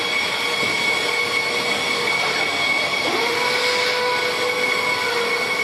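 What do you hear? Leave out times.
Chili optical color sorter running: a steady mechanical rumble with held whining tones.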